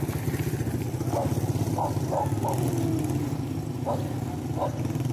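A small engine running steadily with a fast, low throb, with a few short, higher blips over it.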